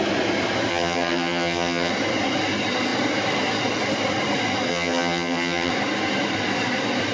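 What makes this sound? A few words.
freight train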